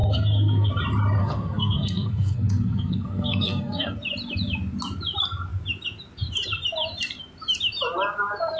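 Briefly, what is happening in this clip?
Chickens clucking with repeated high chirping, alongside scattered light clicks and mouth sounds of someone eating.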